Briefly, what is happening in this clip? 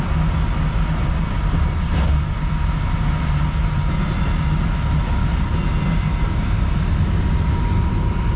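Kinki Sharyo light rail car running along the track: a steady low rumble with a thin, steady high tone running through it.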